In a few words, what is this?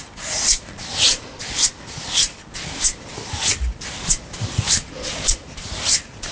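brush on paper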